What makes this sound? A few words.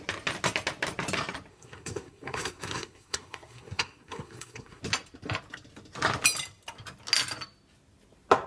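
dishes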